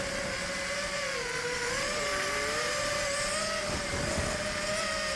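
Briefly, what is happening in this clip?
FPV quadcopter's brushless motors and propellers whining, the pitch wandering up and down as the throttle changes, heard through the onboard camera. A few short low rumbles.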